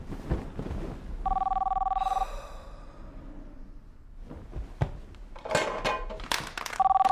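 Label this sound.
telephone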